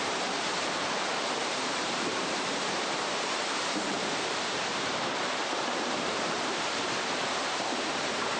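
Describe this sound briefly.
Steady rush of churning water flowing through an indoor canoe training tank.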